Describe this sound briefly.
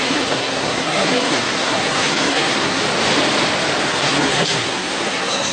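Steady, loud running noise of box-making machinery on a factory floor.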